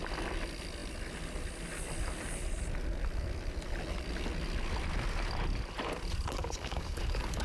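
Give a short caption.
Specialized Rhyme FSR plus-tyre mountain bike riding over a rocky dirt and gravel trail: wind buffets the handlebar-mounted microphone in a heavy rumble, while the tyres crunch over stones and the bike clicks and clatters.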